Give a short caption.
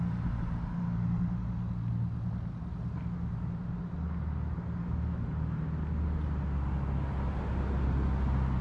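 Downtown street traffic: motor vehicle engines running close by with a steady low hum, and cars passing now and then.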